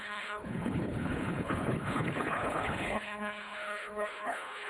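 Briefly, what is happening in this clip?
A convoy of lorries driving past close by, with engine and tyre noise, and truck air horns sounded again and again.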